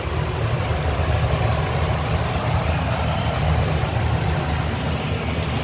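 A steady low mechanical hum with a faint hiss over it.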